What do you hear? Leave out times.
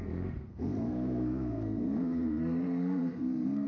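Motocross bike engine under hard acceleration, heard from a camera on the bike.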